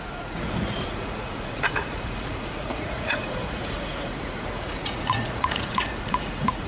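Milk poured from a brass ewer into an enamel basin, heard as a run of quick splashing ticks, about three a second, in the second half. Two sharp knocks come before the pouring.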